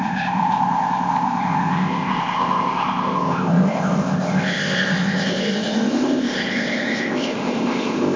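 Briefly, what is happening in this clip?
Toyota Supra drift car heard from inside the cabin: the engine revs rise and fall again and again with the throttle.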